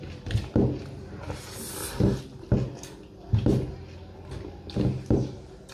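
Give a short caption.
Close-up eating sounds of a person eating rice with the hand.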